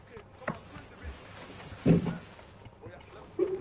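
Handling noise of groceries in a cardboard box: rustling, with a sharp click just under a second in, as a plastic-wrapped pack of toilet rolls is lifted out. A brief vocal sound comes a little after two seconds in.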